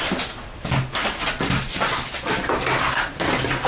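Trading-card pack wrappers crinkling and tearing in irregular bursts as hockey packs are opened, with cards being handled.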